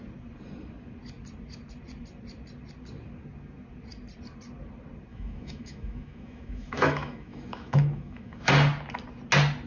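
Grooming scissors snipping a cocker spaniel's coat: a quick run of light snips, then four louder cuts through the hair in the second half, the third the loudest.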